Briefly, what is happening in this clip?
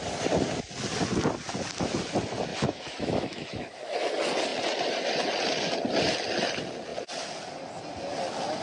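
Gale-force wind gusting across the microphone: a dense rushing noise with frequent buffeting thumps.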